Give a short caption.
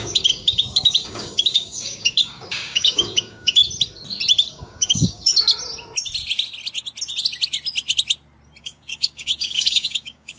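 European goldfinches twittering and singing in a fast, continuous run of liquid chirps. A few low thumps sound in the first two thirds.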